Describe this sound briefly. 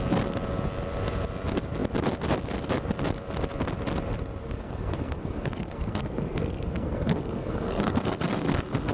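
Scooter engine running at road speed under heavy wind noise on the microphone. Its pitch rises and falls with the throttle.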